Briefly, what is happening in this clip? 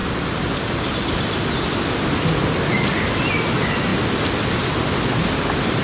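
Forest ambience: a steady, even hiss with a few faint, short bird chirps scattered through it.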